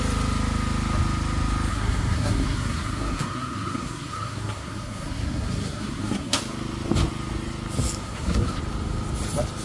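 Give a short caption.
An engine running steadily with a low hum.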